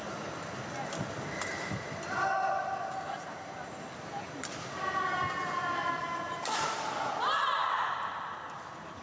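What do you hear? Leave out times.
Voices calling out and talking in a badminton hall.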